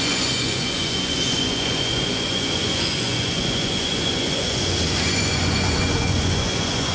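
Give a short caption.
Steady machine-shop din from machining centres running, with thin high whining tones and a steady hum over a constant noisy background.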